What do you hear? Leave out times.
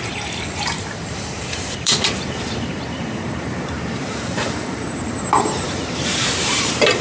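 Camp coffee-making sounds: scattered clicks and knocks of gear being handled and water being poured.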